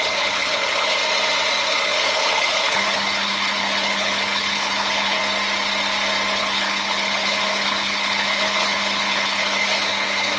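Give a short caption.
Mini lathe running with its leadscrew turning.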